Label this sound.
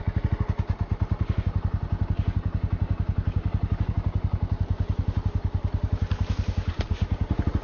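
motorcycle engine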